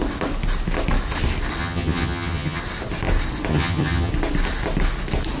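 Pencil writing on a sheet of paper: faint, quick scratching strokes as a word is written out in longhand.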